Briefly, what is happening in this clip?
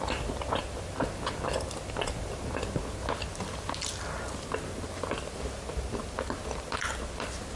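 Chewing of boiled velvet bean (Mucuna) seeds.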